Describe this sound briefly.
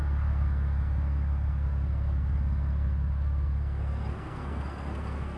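1997 BMW E36 M3's straight-six engine idling with a steady low exhaust burble.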